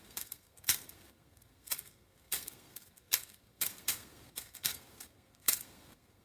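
Hard plastic Lego Bionicle pieces clicking and knocking as a built model is handled and turned, a string of sharp, irregular clicks.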